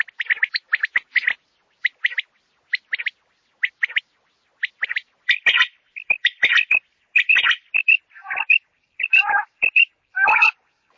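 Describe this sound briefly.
Common quail calling: a fast, dense run of short, high chirps and clicks.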